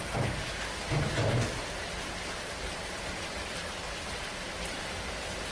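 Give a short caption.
Steady patter of falling water with a few scattered sharp clinks and knocks.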